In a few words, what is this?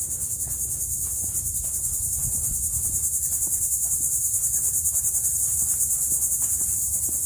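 insects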